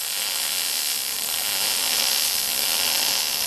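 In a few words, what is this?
welder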